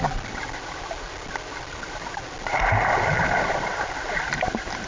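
Underwater sound in a swimming pool: a child plunges in close to the microphone almost three seconds in, a sudden muffled splash followed by a hiss of rushing bubbles that fades over about two seconds. Before it, only the faint hollow hiss of the water with a few small clicks.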